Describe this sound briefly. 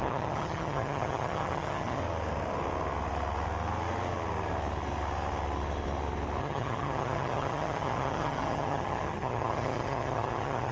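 Powered paraglider's (paramotor's) engine and propeller running, its pitch rising and falling as the throttle is eased up and down.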